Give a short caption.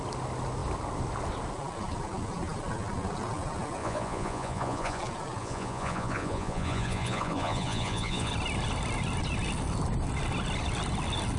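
Wind buffeting the microphone over lapping water.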